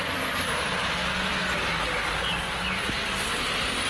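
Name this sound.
wheel loader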